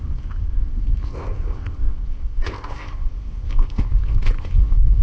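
Water splashing in the shallows as a hooked zander is landed by hand, with a few short splashes in the middle, over a steady rumble of wind on the microphone.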